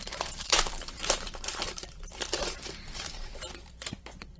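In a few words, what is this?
card pack wrapper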